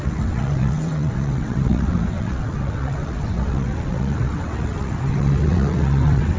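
Road traffic on a busy city avenue: a steady low engine hum from passing motor vehicles over general street noise.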